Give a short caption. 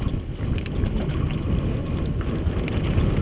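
Mountain bike riding over a dirt and gravel singletrack.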